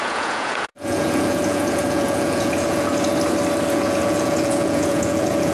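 TX-H3000B hydrogen inhalation machine running in hydrogen mode at full gas production: a steady watery bubbling and trickling from inside it. After a brief gap about half a second in, a steady hum joins.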